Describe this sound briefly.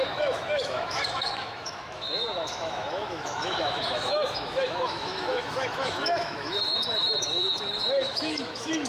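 Basketball game in a large, echoing gym: the ball bouncing on the court and sneakers giving short, repeated squeaks, with players and spectators shouting indistinctly throughout.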